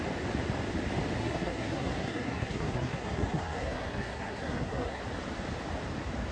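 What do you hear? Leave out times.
Ocean surf of small two-to-three-foot waves breaking and washing onto a sandy beach, a steady rushing wash, with wind buffeting the microphone in a low, fluttering rumble.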